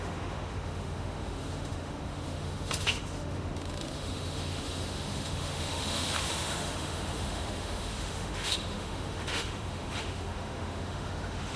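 BMX bike being ridden on pavement: a steady low rolling rumble with a few sharp clicks and knocks scattered through it.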